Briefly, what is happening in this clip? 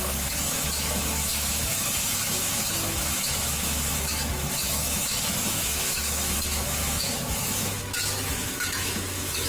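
Cauliflower and bell peppers sizzling in a hot hammered wok as they are stir-fried with a metal spatula, the spatula scraping and clicking against the pan.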